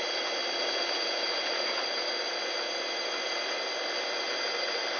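Hayward 2-horsepower pool pump motor running with a steady high-pitched whine over a rushing hiss. The whine is the sign of worn motor bearings in a motor that is running hot.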